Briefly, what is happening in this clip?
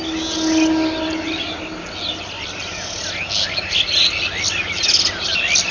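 Many small birds chirping over a faint, steady outdoor background.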